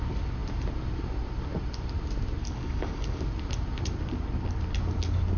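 Mother cat purring, a steady low rumble that swells a little near the end, while her newborn kittens nurse, with scattered small clicks from the suckling, shifting kittens.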